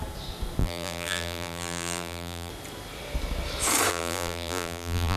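Noodles being slurped and chewed, with a few short, sharp slurps about four seconds in.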